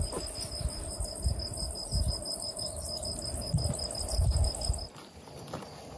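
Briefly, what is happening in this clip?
Insects chirping in a fast, even pulse, crickets or cicadas in dry summer grass, over low, uneven rumbling.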